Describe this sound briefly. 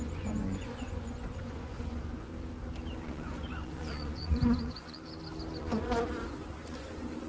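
Honeybees buzzing in a steady hum over an open, working hive, broken by a few sharp knocks.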